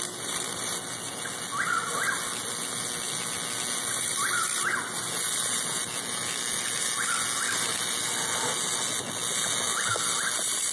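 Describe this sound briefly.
Electric bug zapper's high-voltage grid arcing on and on through an insect lodged across it.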